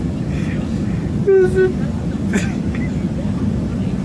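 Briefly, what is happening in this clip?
Steady low rumble of airliner cabin noise, even throughout.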